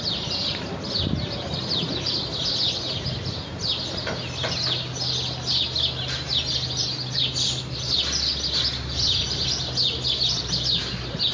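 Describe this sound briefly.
Many small birds chirping, a dense, unbroken chorus of short, high, falling chirps.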